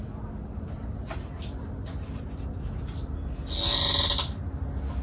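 A rubber fuel hose being worked back onto its fitting: faint handling clicks, then one short high-pitched squeak about three and a half seconds in, over a low steady rumble.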